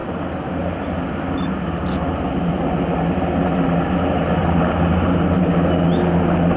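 Sea King helicopter's rotor and turbine engines, a steady low drone that grows gradually louder.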